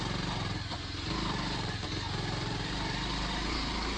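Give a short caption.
Bajaj Pulsar 150's single-cylinder four-stroke engine running steadily at low revs while the bike rides slowly over a rocky dirt track, with small dips in throttle.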